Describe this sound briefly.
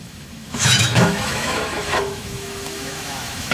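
A metal ladle stirring and clanking against a large aluminium cooking pot, several knocks, with the pot briefly ringing, over sizzling food.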